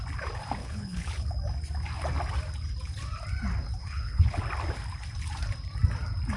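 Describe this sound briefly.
Water splashing and trickling in a plastic tub as a monkey is washed by hand, with water scooped and poured over it, plus a few dull thumps. A steady high-pitched tone runs underneath.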